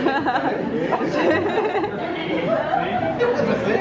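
Overlapping chatter: several people talking at once, with no other sound standing out.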